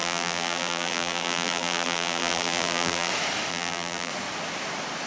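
Steady wash of surf breaking on a shallow sandy beach.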